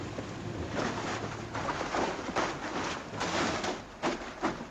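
Irregular scuffing and smothering noises as a small indoor fire is hurriedly put out.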